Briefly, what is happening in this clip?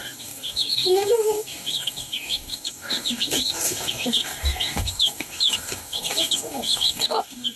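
Chicks peeping over and over in quick, high notes, with a hen's low clucks now and then, as they feed on grain.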